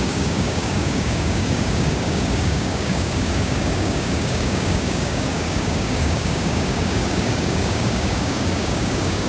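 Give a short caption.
Rushing river water, a steady, unbroken rush.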